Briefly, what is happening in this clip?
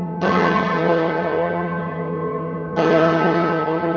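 Great George.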